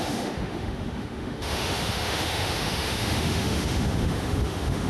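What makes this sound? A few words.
ocean surf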